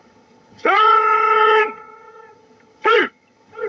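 A man's drawn-out parade-ground shout of a military command, held on one pitch for about a second, with a second voice joining faintly near its end; a short shout follows about two seconds later, and a fainter one just before the end. These are soldiers relaying the order to stand to.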